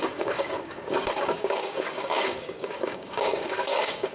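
A bare hand rubbing and scraping across the bottom of a metal basin, gathering up crumbs of dough, in a series of irregular swishes. The loudest strokes come about halfway through and near the end.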